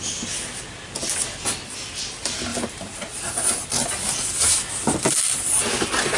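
Cardboard shipping carton and molded pulp packing inserts being handled: irregular scraping, rustling and light knocks as the flaps are opened and the inserts touched, louder about five seconds in and with a sharp knock near the end.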